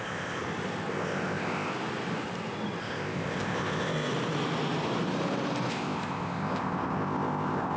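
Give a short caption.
City street traffic at night: a steady low hum with a faint held tone.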